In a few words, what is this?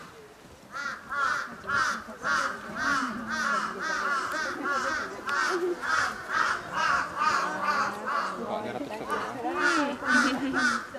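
crow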